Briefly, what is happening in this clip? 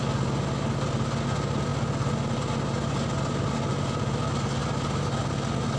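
Homemade engine-driven circular saw bench running, the engine droning steadily under a constant whine.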